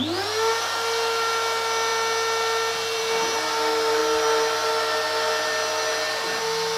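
DeWalt trim router on a CNC machine switched on, its whine rising quickly over the first half-second to a steady high pitch and then running steadily at about 27,000 rpm as the carving job starts.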